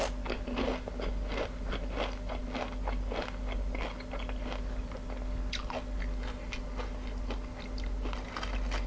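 Close-miked chewing of crunchy potato chips: a dense run of sharp, irregular crunches, several a second.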